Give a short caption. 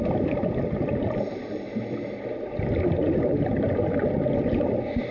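Scuba regulator breathing underwater, muffled through the camera's waterproof housing.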